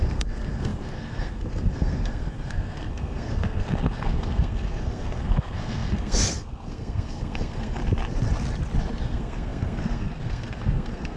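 Wind buffeting an action camera's microphone over the rumble and rattle of a mountain bike rolling on a dry dirt trail, with small irregular knocks throughout. A short, sharp rush of noise about six and a half seconds in.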